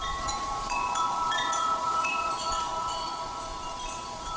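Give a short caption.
Chimes ringing: many short tinkling notes, one after another, over a held ringing chord.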